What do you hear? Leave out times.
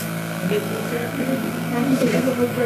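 Small airbrush makeup compressor humming steadily.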